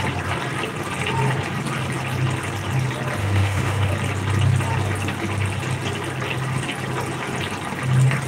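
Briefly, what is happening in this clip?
Thick onion-tomato curry gravy simmering in a frying pan, bubbles popping in a steady stream of small pops, over a low steady hum.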